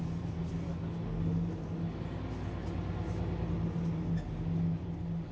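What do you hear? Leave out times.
Mercedes-Benz Citaro C2 Hybrid city bus standing stationary with its engine running at idle: a steady low hum.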